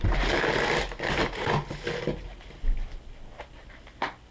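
Cardboard box and packing material rustling and crunching as they are handled, followed by a few separate sharp knocks.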